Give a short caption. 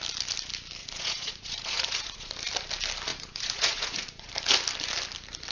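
Small plastic packets of diamond-painting resin drills crinkling while being handled, in irregular bursts.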